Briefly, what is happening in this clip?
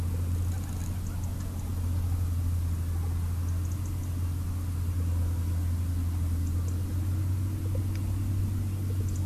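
Steady low engine rumble from an unseen motor, with a hum that drifts slightly in pitch.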